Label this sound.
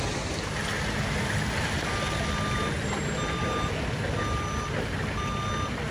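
fire truck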